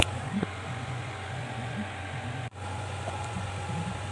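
Steady low electrical hum with hiss, with a sharp click just after the start and a smaller one half a second later; the sound drops out for an instant about two-thirds of the way through.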